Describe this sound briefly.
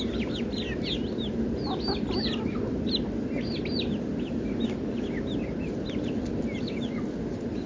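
Backyard chickens, hens and a rooster, clucking and calling while they forage, with many short high chirps scattered throughout over a steady low background noise.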